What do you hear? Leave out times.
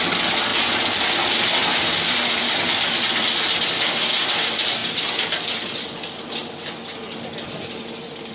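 Twin-shaft metal shredder tearing up metal paint buckets: a loud, dense crunching and clattering of metal over the steady hum of the drive motor and gearbox.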